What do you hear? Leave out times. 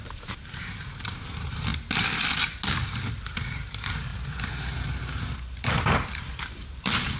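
Aggressive inline skates rolling over paving stones, with a scraping grind along a concrete ledge and sharp clacks, several times over, as the skates hit the ledge and the ground.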